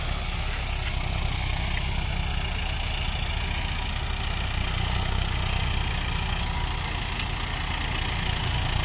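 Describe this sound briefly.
Mahindra Arjun diesel tractor engine running steadily at close range.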